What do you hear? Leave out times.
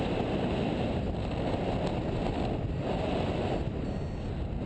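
Airflow buffeting the harness-mounted camera's microphone during paraglider flight: a loud, steady low rumble of wind noise.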